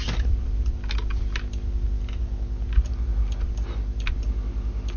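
Scattered clicks and taps from a computer keyboard and mouse, over a low steady hum.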